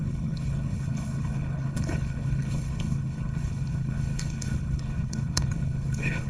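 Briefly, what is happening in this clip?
An engine or motor running steadily with a low, even hum.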